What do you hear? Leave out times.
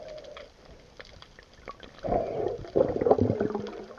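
Muffled underwater sound heard through a waterproof camera housing: scattered faint clicks and crackles.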